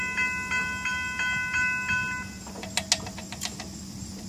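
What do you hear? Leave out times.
Railroad grade-crossing bell ringing rapidly over the low, steady rumble of an approaching diesel freight train.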